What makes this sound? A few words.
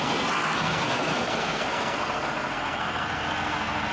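truck engine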